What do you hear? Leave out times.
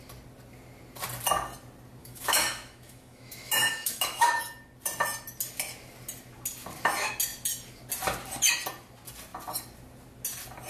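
Cutlery and plates clinking and knocking irregularly as food is handled at a kitchen counter, over a steady low hum.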